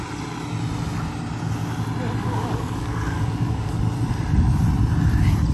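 A steady low motor drone that grows louder toward the end.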